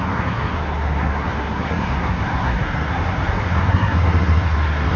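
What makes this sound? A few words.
engine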